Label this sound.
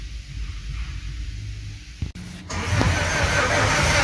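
engine cranking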